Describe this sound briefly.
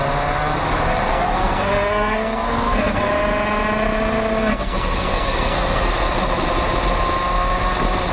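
MG Lola EX257 prototype's turbocharged four-cylinder race engine heard from the cockpit at racing speed.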